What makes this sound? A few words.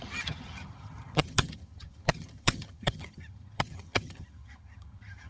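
shotgun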